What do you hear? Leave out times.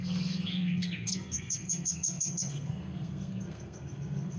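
Velvet-fronted nuthatch calling.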